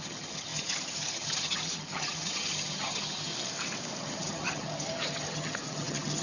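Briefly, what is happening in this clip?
Garden water jet spraying in an arc and spattering onto grass.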